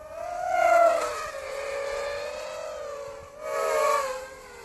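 Quadcopter's electric motors and propellers whining, the pitch wavering up and down with the throttle. It swells loudest about a second in and again near four seconds.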